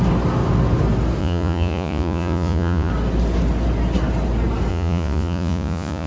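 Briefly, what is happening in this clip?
Steady low rumble of a vehicle running, with indistinct voices in the background.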